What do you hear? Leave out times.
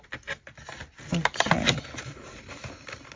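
Frosted plastic cash envelope and paper bills being handled: irregular sharp clicks and taps of long fingernails on the plastic.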